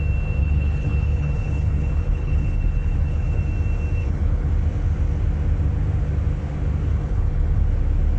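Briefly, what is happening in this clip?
A passenger boat's engines running steadily under way, a deep, even drone heard from inside the enclosed cabin.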